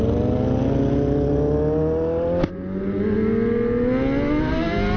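Suzuki GSX-R 600 inline-four sport bike accelerating hard, its pitch climbing steadily, breaking off sharply with a click about two and a half seconds in, then climbing again. Near the end the throttle closes and the pitch falls, while a second sport bike's engine is heard alongside.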